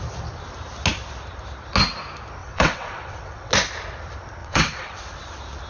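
Five sharp blows from a hand-swung, yellow-handled striking tool hitting wood at the base of a large white pine, about one a second, the first a little softer than the rest.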